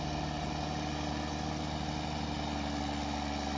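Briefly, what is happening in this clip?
Ford TW25's six-cylinder turbo diesel working hard under the load of a four-furrow plough, running steadily through a straight-pipe exhaust.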